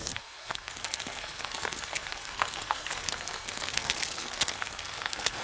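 Rain falling, with many separate drops ticking sharply over a steady hiss. The sound dips briefly about half a second in.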